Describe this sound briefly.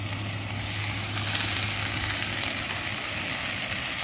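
Chicken and vegetables sizzling steadily in a frying pan on a Primus camping gas stove, cooking down.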